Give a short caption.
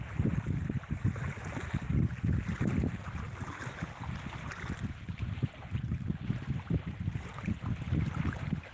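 Small freshwater waves lapping and washing onto a shallow muddy reservoir shore.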